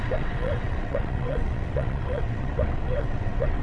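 Double electric breast pump running, its motor cycling in a quick even rhythm of about two and a half strokes a second, alternating two slightly different sounds, over a steady low rumble.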